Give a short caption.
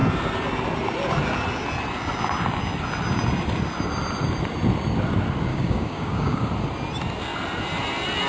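Radio-controlled P-47 Thunderbolt model plane's engine and propeller droning as it flies overhead, the level swelling and dropping as it passes.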